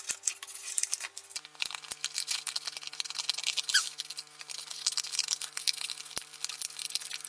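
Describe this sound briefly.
Crinkling, tearing and rustling from hands cutting up an old tube-shaped pinhole camera and working inside a tap shoe, with frequent sharp clicks.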